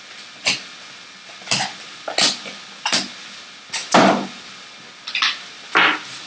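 A deck of tarot cards being shuffled by hand: short, sharp card slaps about once a second, the loudest a little past the middle and near the end.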